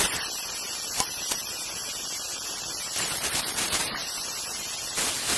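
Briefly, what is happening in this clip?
Steady static-like hiss with a few brief louder rushes of noise; no saw motor is heard running.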